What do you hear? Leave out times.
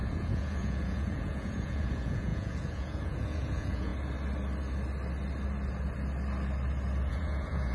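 Skid steer loader's engine running steadily as the machine drives and sweeps with a rotary broom attachment: a low steady drone that rises and falls a little in loudness.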